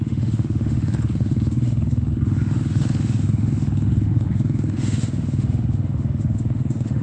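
A small engine running steadily in the background, with a fine, even pulsing to its low hum. Faint wet clicks and squelches come from a hand working in wet paddy mud, with a brief hiss a little past halfway.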